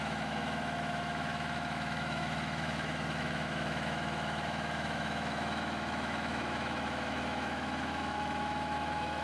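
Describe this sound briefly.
Air-cooled Deutz diesel tractor engine running steadily under load as the tractor drags a weight-transfer sled, with an even, unchanging note.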